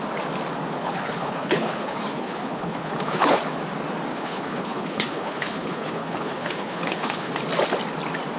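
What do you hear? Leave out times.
Steady lakeside background hiss with a few short splashes of water.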